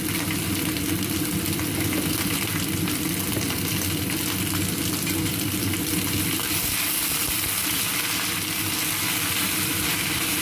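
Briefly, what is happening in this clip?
Lettuce sizzling as it is stir-fried in a stainless steel wok.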